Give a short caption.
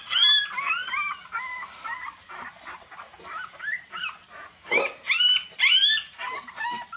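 Newborn puppies whimpering and squealing in rapid, high-pitched cries that come in several loud bursts.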